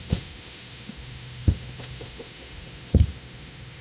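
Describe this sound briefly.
A football being dribbled and kicked on grass.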